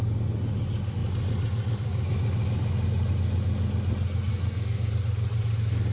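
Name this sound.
diesel locomotive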